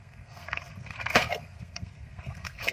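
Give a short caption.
Sloshing and splashing of feet and hands wading in shallow muddy water, in irregular separate splashes over a low steady rumble.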